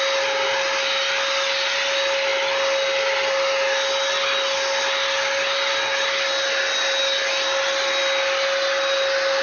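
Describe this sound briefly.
A 780-watt Black & Decker VH780 handheld vacuum cleaner running steadily, a high motor whine over a rush of air, as its crevice nozzle works over car carpet.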